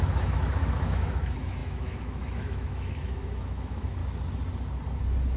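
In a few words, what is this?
truck engine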